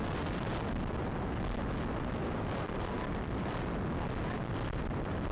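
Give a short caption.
Loud, steady wind buffeting the camera's microphone, heaviest in the low end, from the airflow past a parasail towed high above the water.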